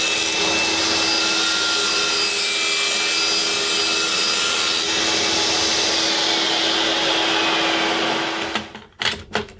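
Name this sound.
table saw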